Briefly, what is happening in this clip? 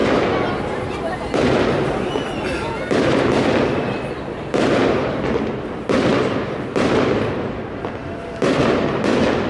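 Fireworks display.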